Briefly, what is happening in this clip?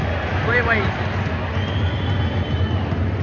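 Football stadium crowd noise from the stands during open play: a steady hubbub of fans, swelling a little.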